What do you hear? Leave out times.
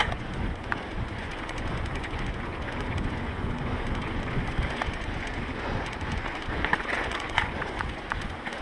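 Mountain bike rolling over a dirt and gravel trail: a steady crunch of knobby tyres with frequent small clicks and rattles from the bike, and wind buffeting the camera microphone.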